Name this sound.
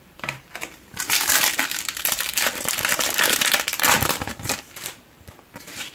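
foil wrapper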